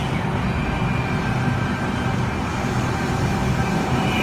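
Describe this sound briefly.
Sydney Trains Waratah B-set double-deck electric train running, a steady rumble and electric hum. Brief high squeals.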